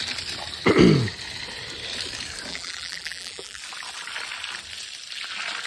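Water running and splashing over a wet concrete floor as it is washed down, a steady hiss. About a second in, a short, loud grunt-like vocal sound drops steeply in pitch.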